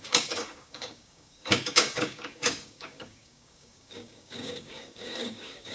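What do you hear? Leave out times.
Coping saw cutting a curve through a wooden block: a few hesitant starting strokes.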